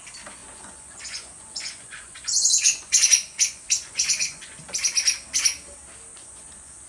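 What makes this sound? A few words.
monkey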